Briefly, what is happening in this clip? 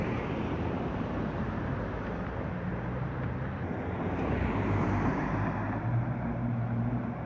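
Road traffic on a wet city street: cars passing one after another over a steady traffic background, swelling and fading several times.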